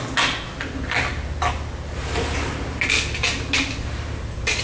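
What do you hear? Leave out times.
A run of about ten sharp small clicks and taps as the memory modules of a Dell XPS 15 9530 laptop are unlatched and pulled from their slots.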